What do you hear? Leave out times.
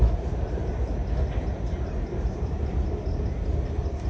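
Inside an R46 subway car running at speed through the tunnel.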